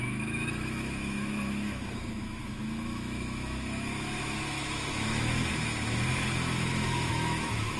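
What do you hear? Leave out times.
Can-Am Outlander 650 XT's V-twin engine puttering along quietly at low speed.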